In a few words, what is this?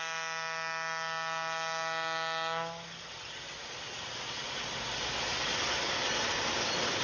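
freight train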